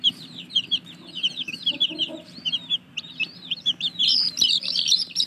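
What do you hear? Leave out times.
A brood of Aseel chicks peeping nonstop, many short high cheeps overlapping.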